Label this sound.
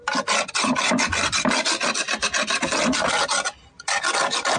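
stone scraping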